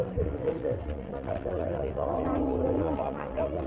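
Voices of several people talking over one another in a room, with one low voice drawn out and rising and falling in the second half.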